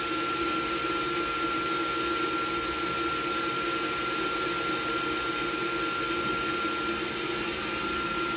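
MakerBot Sketch Sprint 3D printer's fans running with a steady hum and a thin, steady high whine while the nozzle preheats toward 220 °C.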